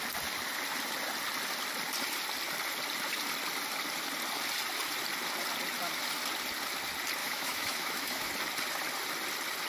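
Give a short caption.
Water running steadily out of a drained earthen fish pond through an outlet dug in the bank, trickling and rushing, with small splashes.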